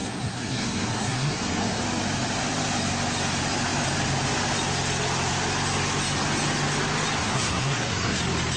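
Mitsubishi Pajero 4x4 engine running steadily as the vehicle crawls past through a muddy track, with the noise of the approaching convoy behind it.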